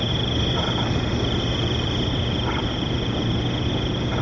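Crickets chirring in a faint, steady, high-pitched chorus.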